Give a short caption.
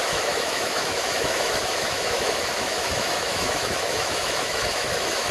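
Steady rushing of a mountain stream pouring over rocks into a pool.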